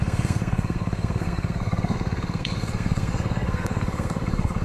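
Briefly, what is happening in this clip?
Steady low drone of a distant engine, with a few faint knocks.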